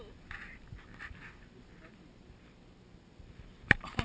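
A voice trailing off at the start, faint murmuring, then a quiet stretch broken by a single sharp click near the end.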